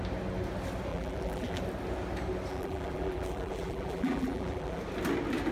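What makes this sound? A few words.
bucket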